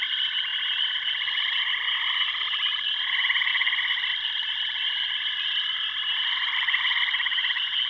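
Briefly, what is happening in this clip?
Chorus of frogs: a steady high trill.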